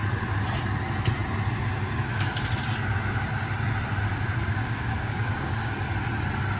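A kitchen appliance running with a steady low hum, with a few light clicks and taps over it.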